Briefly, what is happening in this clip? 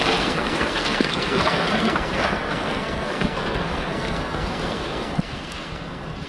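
Wind buffeting the microphone over sloshing sea water, with gusts coming and going.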